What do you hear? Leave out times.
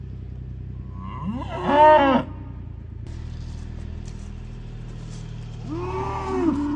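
Cattle mooing: about seven separate calls, several rising and falling in pitch.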